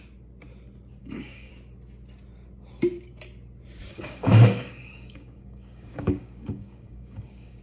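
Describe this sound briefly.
A few scattered knocks and thumps of things being handled and set down on a table.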